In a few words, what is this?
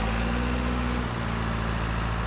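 bulldozer engine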